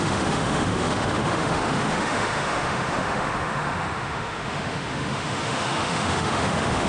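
Sea surf breaking and washing up a beach, swelling loudest about half a second in and again about six and a half seconds in.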